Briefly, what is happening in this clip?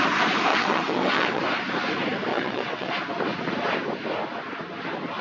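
Boeing 747-8i's four GEnx jet engines at takeoff thrust as the airliner lifts off and climbs away.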